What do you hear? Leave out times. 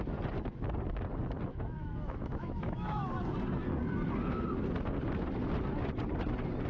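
Roller coaster train running at speed along its track, with wind buffeting the onboard microphone throughout.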